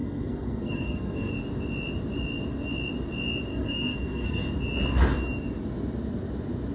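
Suburban electric train's door-closing warning tone: a high, evenly pulsing beep lasting about five seconds, with a sharp thud near its end as the doors shut. Under it runs the steady low hum of the train standing at the platform.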